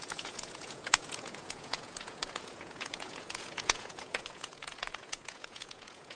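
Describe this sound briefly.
Campfire of burning logs crackling: faint, irregular sharp pops and snaps over a low hiss.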